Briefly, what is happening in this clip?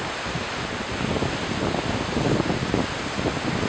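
Ocean surf breaking and washing up the beach around the pier pilings.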